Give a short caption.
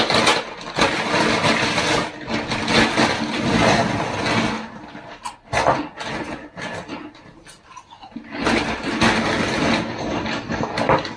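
Plastic chip bag crinkling in the hands as it is opened and handled, and chips rattling as they are shaken out of the bag into a bowl. The sound comes in irregular spells with short quiet gaps.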